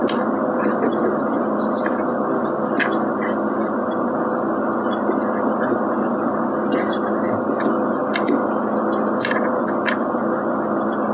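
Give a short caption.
Scattered light clicks and taps of plastic building-block pieces as a Mega Construx dragon figure is handled and fitted onto its display-stand peg, over a steady low room hum.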